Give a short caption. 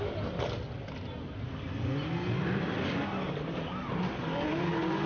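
Car engine accelerating hard.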